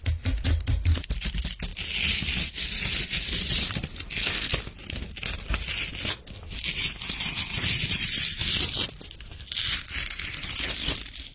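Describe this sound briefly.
Pills being popped out of plastic blister packs, the foil backing tearing and the plastic crackling in a dense, irregular run of clicks and crackles.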